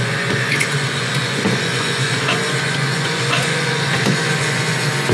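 A handful of sharp light clicks and taps, roughly a second apart with the loudest pair near the end, from small drone parts and a hand tool being handled while the FPV camera mount is adjusted, over a steady low hum.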